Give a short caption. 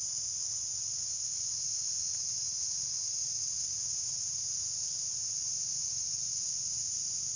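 Steady, loud, high-pitched drone of cicadas, unbroken throughout.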